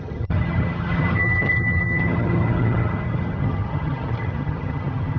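Toyota RAV4 power liftgate in motion: a single high beep just under a second long, with a latch click in the middle of it, over the steady low hum of the liftgate motor.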